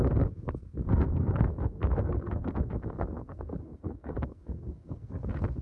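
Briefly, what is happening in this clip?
Wind buffeting the microphone on the forward balcony of a cruise ship under way, in irregular gusts that rise and fall.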